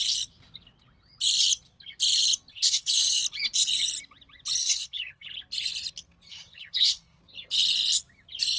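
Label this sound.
budgerigar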